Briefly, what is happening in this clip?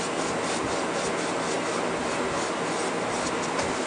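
Cloth rag wiping wood stain over a walnut-veneered tabletop lid: a steady rubbing of cloth on wood with many short strokes.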